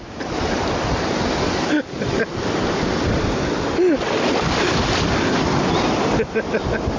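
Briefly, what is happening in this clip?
Sea surf rolling and washing in, with wind on the microphone.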